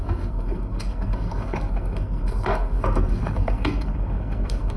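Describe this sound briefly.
Hooked craft knife scraping and clicking around the rough edge of a hole drilled in a plastic bottle cap, trimming off the burrs.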